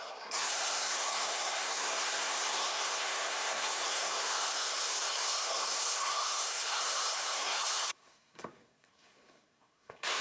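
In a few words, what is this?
circular saw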